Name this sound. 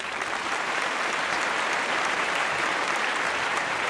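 applause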